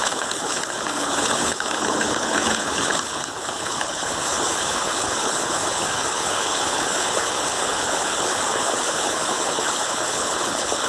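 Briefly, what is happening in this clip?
Thunderstorm rain falling steadily, with many sharp single drop hits standing out from the wash.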